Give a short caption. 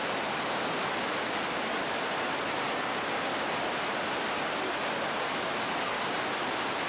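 The Rhine Falls, a large waterfall, giving a steady, loud, unbroken rush of churning water.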